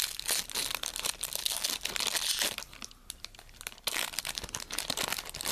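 Foil wrapper of a 1992 Dinamation DinoCards trading-card pack being torn open and crinkled by hand. It goes in two spells of dense crackling, with a short lull just past halfway.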